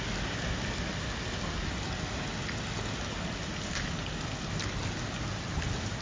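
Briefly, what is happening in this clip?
Steady rain falling onto floodwater, with scattered small ticks of single drops.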